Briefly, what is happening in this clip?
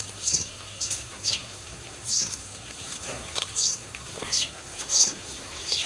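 Close-miked eating sounds.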